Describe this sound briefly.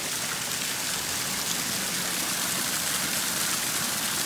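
Water wall fountain: several spouts pour sheets of water down a stone-clad wall into a basin, making a steady splashing of falling water.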